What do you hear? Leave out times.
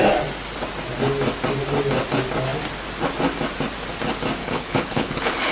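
Graphite pencil scratching quick, short strokes on hot-press watercolour paper, flicking in fine grass strands as a rapid run of light ticks.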